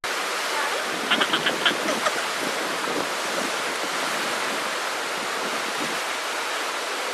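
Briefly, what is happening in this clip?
Steady ocean surf mixed with wind on the microphone.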